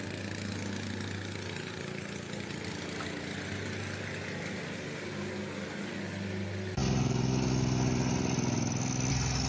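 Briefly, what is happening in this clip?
An engine runs steadily.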